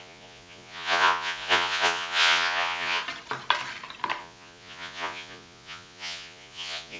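Close-miked handling of food on a plastic serving tray: a paper fry carton picked up and rustled, with clicks and light clatter, strongest between about one and three and a half seconds in. Scattered small clicks follow as fries are taken and eaten.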